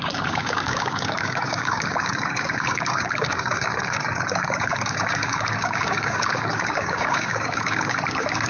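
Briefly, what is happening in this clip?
Shallow stream water gurgling as it trickles through grass and spills into a small frothy pool: a steady, bubbly splashing with no let-up.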